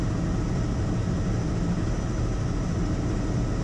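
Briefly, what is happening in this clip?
Helicopter in flight: a loud, steady drone of engine and rotor, with a thin high whine running through it and no change in pitch or level.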